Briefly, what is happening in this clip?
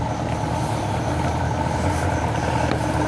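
An engine running steadily, slowly growing louder.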